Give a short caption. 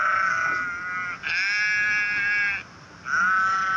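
Sheep bleating.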